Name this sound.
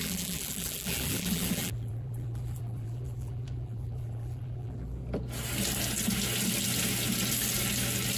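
faucet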